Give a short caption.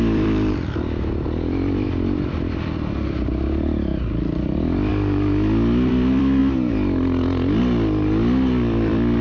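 Single-cylinder trail motorcycle engine running under load, its pitch rising and falling again and again as the throttle is opened and closed.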